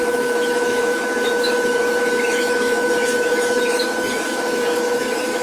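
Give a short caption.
Steady mechanical hum with several held tones over a noisy whir, like a small electric motor running.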